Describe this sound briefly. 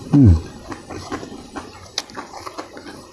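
A person eating rice and curry by hand: wet clicks and smacks from chewing and from fingers working the moist rice on a banana leaf.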